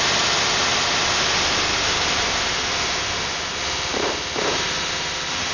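Loud, harsh static-like noise from the soundtrack, a dense hiss across all pitches. Two quick swooping sounds come about three and a half seconds in, and a falling swoop begins right at the end.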